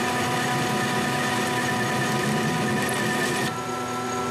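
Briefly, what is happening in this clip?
Metal lathe running at around 440 RPM, turning a cold-rolled steel bar with a carbide-insert tool: a steady motor-and-gear whine under the noise of the cut.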